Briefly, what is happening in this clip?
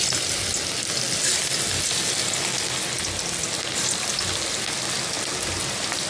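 Onion and okra pakoras in gram-flour batter sizzling as they are dropped into hot oil in a kadhai: a steady frying hiss with a few sharp crackles.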